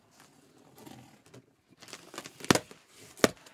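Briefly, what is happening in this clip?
Scissors cutting into a cardboard speaker box, with rustling and scraping of the cardboard and tape.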